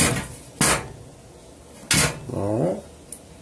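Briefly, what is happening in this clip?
Four sharp clacks at uneven intervals, hard objects knocked or set down on a hard tabletop.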